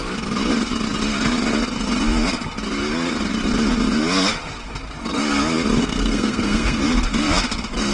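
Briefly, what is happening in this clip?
300cc two-stroke enduro motorcycle engine being ridden over rough trail, its revs rising and falling constantly with the throttle.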